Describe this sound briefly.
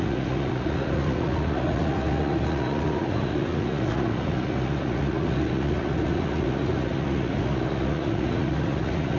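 Inside the cabin of a Higer KLQ6930G city bus under way: a steady engine drone and road rumble with a low pulsing throb.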